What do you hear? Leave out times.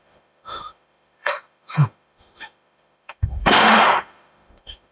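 Weight plates being stripped off a Smith machine barbell and set down: a handful of separate metal clanks and knocks.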